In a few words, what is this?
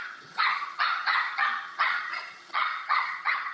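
dog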